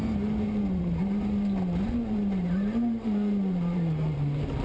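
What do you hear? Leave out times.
Rally car engines revving hard through gear changes, the pitch climbing and dropping with each shift.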